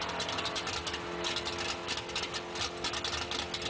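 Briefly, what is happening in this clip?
Pontiac Firebird Trans Am's V8 held at high revs through a burnout, the rear tyres spinning on the pavement.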